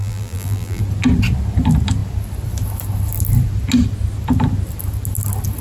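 Round threading die in a die stock being turned over a screw to cut its thread: faint, scattered metallic clicks, the sharpest about two-thirds of the way in.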